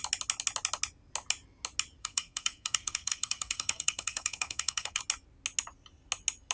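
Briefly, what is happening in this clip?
Fast runs of sharp clicks from a gaming mouse's left button, pressed over and over. It is fitted in turn with different Kailh micro switches.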